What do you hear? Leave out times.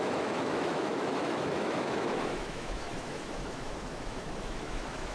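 Rushing water of a rocky trout creek running through rapids, a steady wash of noise.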